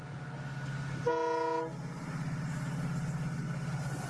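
Twin WDG4 diesel-electric locomotives, each with an EMD 16-cylinder two-stroke engine, approach under power with a steady low engine rumble. About a second in, the locomotive's air horn gives a short blast of about half a second.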